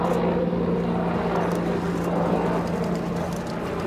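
Z-10 attack helicopter flying past: a steady rotor and engine noise with a constant low hum, a little louder in the first half.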